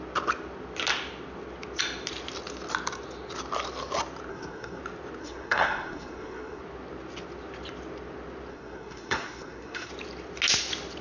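Green glitter slime handled by hand: a plastic jar clicking, then the slime squished and pressed into other slimes, making scattered short sticky squelches and pops at irregular intervals, the loudest about ten and a half seconds in. A faint steady hum lies underneath.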